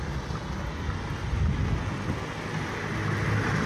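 Street traffic noise: a steady rush of passing vehicles that grows a little louder near the end.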